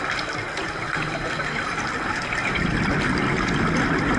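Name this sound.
scuba bubbles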